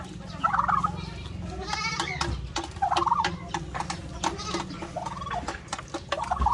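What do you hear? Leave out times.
Turkeys calling.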